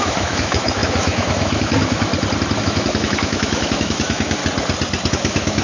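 A small engine running steadily with a fast, even thudding beat of about ten strokes a second, over the splashing of fish thrashing in a seine net.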